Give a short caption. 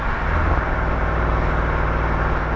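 A vehicle engine running on the move over steady road and wind noise.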